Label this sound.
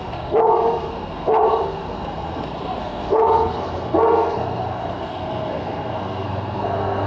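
dog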